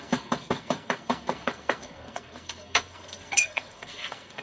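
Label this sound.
pestle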